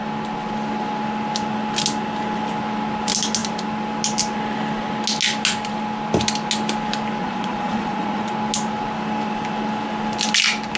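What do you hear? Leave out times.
Supports being snapped off a resin 3D print by hand: scattered sharp plastic clicks and snaps, some in quick clusters.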